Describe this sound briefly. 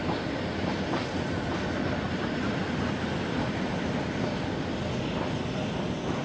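Passenger train carriages rolling along the track in a steady, loud rumble, with the wheels clacking over the rail joints now and then.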